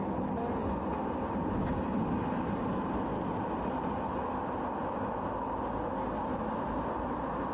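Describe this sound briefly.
Siemens S200 light rail train pulling away in a subway tunnel.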